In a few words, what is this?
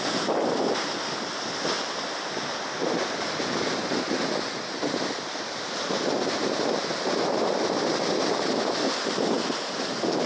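ocean waves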